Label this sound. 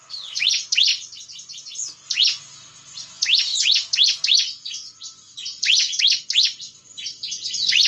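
prinia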